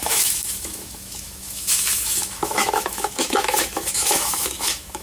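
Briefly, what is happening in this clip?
Handling of a small cardboard webcam box and its bubble-wrap packing. There are scattered taps and scrapes of the cardboard.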